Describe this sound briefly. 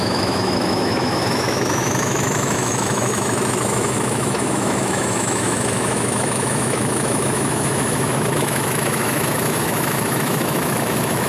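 Diesel locomotive engines working hard under power, heard close by from the train. A loud steady running noise carries a high whine that holds steady.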